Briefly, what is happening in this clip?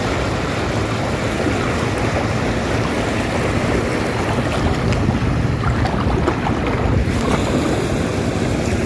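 Small sea waves washing on the shore with wind rumbling on the microphone, a steady noise.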